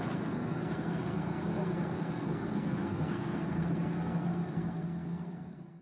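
Small boat's motor running steadily under way, a constant hum with water and wind noise; it cuts off abruptly near the end.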